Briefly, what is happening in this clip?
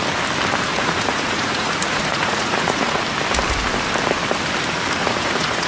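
Heavy rain falling steadily: a dense, even hiss peppered with fine drop ticks.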